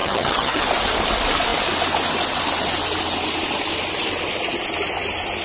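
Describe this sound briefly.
Steady rushing and splashing water from a small waterfall, its flow cut to two of its five streams in the dry season.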